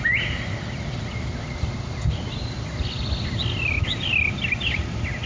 Sound effects > Animals
Various Birds - Hawk's Point Golf Course; Includes Northern Mockingbird, Red-bellied Woodpecker, Male Red-Winged Blackbird, Northern Bobwhite, and Northern Cardinal; Some Insects
Five species of bird calling, as said on the title.
birds, blackbird, bobwhite, cardinal, field-recording, golf, mockingbird, red-bellied-woodpecker, red-winged-blackbird, woodpecker